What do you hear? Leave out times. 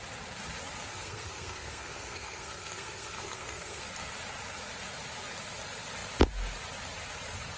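A muddy river in flood after heavy rain, rushing over and around rocks with a steady low rumble.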